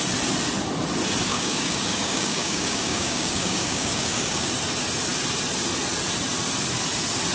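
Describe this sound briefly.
Automatic car wash running: a steady hiss of spraying water over a low rumble from the spinning roller brushes, the hiss dipping briefly a few times.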